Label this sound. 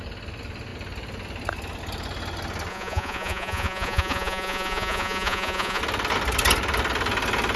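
tractor engine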